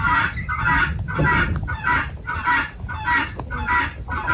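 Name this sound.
poultry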